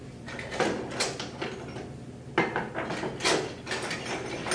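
Hand tools being rummaged through and picked up, knocking and clinking against each other in a series of short, irregular clatters.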